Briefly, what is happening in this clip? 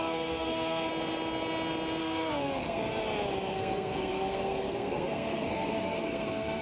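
Radio-controlled model airplane's motor and propeller running, heard from a camera on the plane with wind rushing past.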